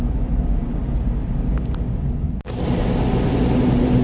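Car driving through a road tunnel, heard from inside the cabin: a steady low rumble of engine and tyres. It cuts out for an instant about two and a half seconds in and comes back with more tyre hiss.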